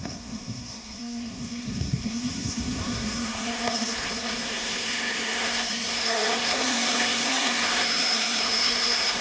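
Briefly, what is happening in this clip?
Quadcopter's four Sunnysky X2212 brushless motors and propellers humming in flight, with several pitches that shift slightly as the throttle changes.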